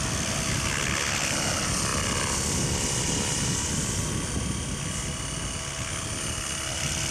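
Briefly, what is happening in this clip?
Outrage Fusion 50 electric radio-controlled helicopter flying: the steady whine of the motor and rotor with the whoosh of the blades.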